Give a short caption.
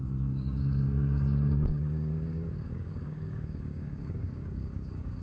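Motorcycle engines running, their pitch rising as they rev and pull away.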